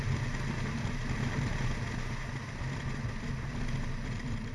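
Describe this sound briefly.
Mini Cooper R55 Clubman driving briskly up a winding mountain road: a low, unsteady rumble of engine and road noise that swells and eases as the car accelerates and slows through the bends.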